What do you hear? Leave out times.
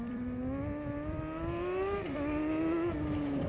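Shifter go-kart with a Suzuki GSX-R 600 inline-four motorcycle engine accelerating hard, its pitch climbing through several upshifts.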